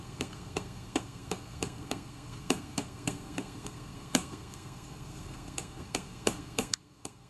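Irregular sharp clicks and taps, about two or three a second, from small metal camera parts and tools being handled on a workbench. The steady background hum cuts out about six and a half seconds in.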